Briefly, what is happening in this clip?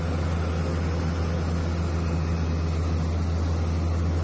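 Pushback tug's engine running steadily under load as it pushes a Boeing 787-8 airliner back: a constant low engine drone with a broad rushing noise over it.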